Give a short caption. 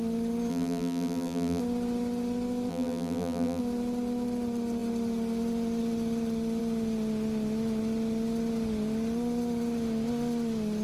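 Quadcopter's electric motors and propellers humming at a steady pitch.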